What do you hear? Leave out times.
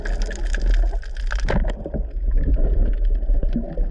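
Underwater sound through a speargun-mounted camera's housing: a low rumble and gurgling, bubbling water, with scattered knocks and bumps as the gun and its line are handled.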